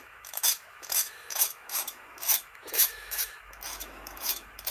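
Hand file rasping back and forth across the edge of cut stainless steel, about two scratchy strokes a second, deburring it into a smooth chamfer.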